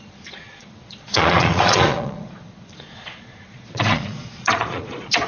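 Metal clunks and knocks from tooling being handled at a stopped metal lathe: one loud clunk about one and a half seconds in that dies away, then a few softer knocks near the end.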